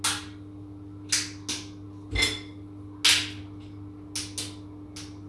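About nine light, irregularly spaced clinks and knocks inside a stainless steel pot, as chocolate and butter pieces are put in and broken up with a spoon. A steady low hum runs underneath.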